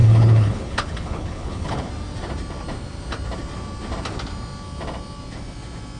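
Inside a London double-decker bus: a low engine hum that stops about half a second in, then scattered clicks and light rattles about once a second over a faint steady hum.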